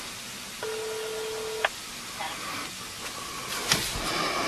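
A phone's outgoing-call ringing tone playing through the smartphone's loudspeaker: one steady tone about a second long, then a sharp click about four seconds in.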